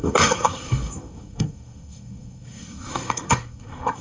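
Fingernails clicking and scraping on a small clear plastic card case as it is picked at to get it open: a handful of scattered clicks, the sharpest about half a second in.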